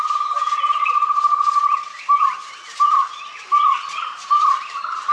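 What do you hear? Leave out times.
Forest wildlife sounds.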